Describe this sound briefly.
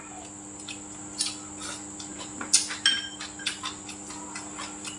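Eating sounds: irregular small clicks and taps of chopsticks against ceramic bowls, mixed with chewing, over a steady faint hum.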